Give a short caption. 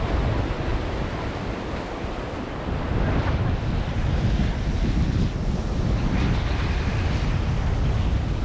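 Sea surf breaking and washing over a rock jetty, rising and falling as the waves come in, with strong wind buffeting on the microphone.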